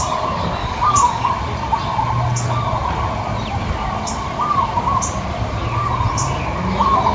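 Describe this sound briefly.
Birds calling outdoors: many short chirping notes repeating throughout.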